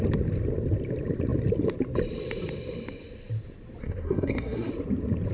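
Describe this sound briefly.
Underwater scuba breathing.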